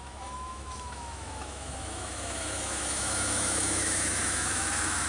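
Emergency vehicle siren wailing slowly up and down, with a rise and fall lasting a few seconds. The vehicle's engine and road noise grow louder from about two and a half seconds in as it draws nearer.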